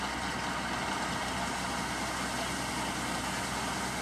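Diesel engine of a combine harvester running at a steady speed, a constant hum that does not change.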